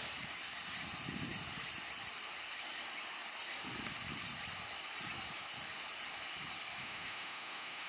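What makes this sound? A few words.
cicadas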